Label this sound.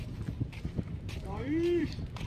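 footsteps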